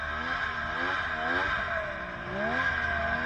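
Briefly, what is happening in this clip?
Snowmobile engine under way.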